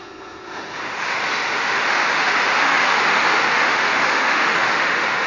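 Audience applauding, swelling over the first second and then holding steady.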